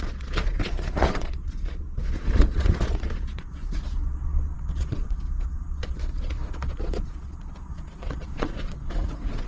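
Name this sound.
window shade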